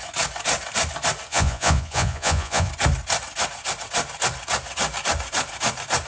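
Peeled gourd grated on the coarse holes of a stainless-steel box grater standing on a wooden board: quick, even rasping strokes, about five a second, with dull low thumps mixed in through the middle.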